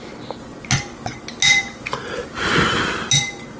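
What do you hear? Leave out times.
A child's plastic spoon tapping and scraping in a feeding bowl with a metal inner rim, making irregular clinks that each ring briefly, about twenty in all.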